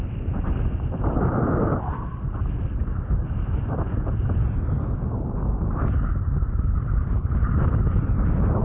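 Wind buffeting the action camera's microphone over the rush and slap of a windsurf board planing across choppy water, with short irregular knocks of the hull on the chop. A louder rush of water about a second in.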